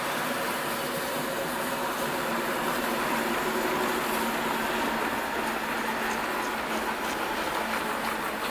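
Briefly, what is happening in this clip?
Steam-hauled passenger train on the move: the coaches' wheels clatter over the rail joints and squeal as the train passes, with the hiss of steam.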